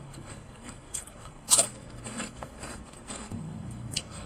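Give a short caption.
Close-miked eating sounds: wet chewing and slurping of noodles with many small mouth clicks and smacks.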